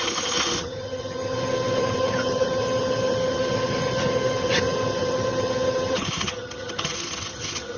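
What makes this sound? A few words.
welding arc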